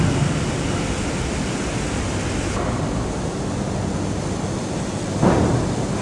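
Steady, loud noise around an 18-ton hydraulic closed-die forging hammer. The preceding hammer blow dies away at the start, and there is one short, sharp knock about five seconds in.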